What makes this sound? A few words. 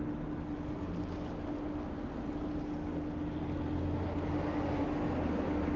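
machinery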